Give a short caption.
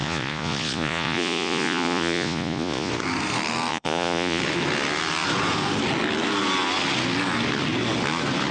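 Motocross dirt bikes racing, their engines revving up and down through the gears without a break, with more than one engine at times.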